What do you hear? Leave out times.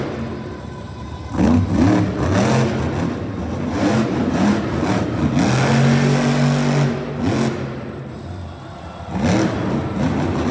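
El Toro Loco monster truck's supercharged V8 engine revving hard over and over, pitch climbing and falling with each burst of throttle as the truck turns on the dirt, with short lulls between runs.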